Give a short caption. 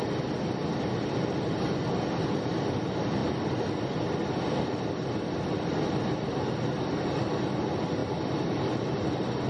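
Steady engine and airflow noise inside the cabin of a Boeing 777 jetliner on descent, an even rushing roar heard from a window seat beside the engine.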